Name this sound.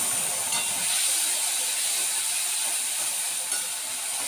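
frying food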